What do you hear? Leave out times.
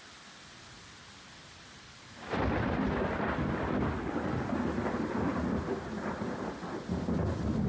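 Heavy tropical rainstorm: a steady hiss of torrential rain.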